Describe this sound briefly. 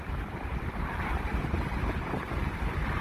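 Steady rumble and wind rush of a moving pickup truck heard from inside the cab: engine, tyre and wind noise at road speed, heaviest in the low end.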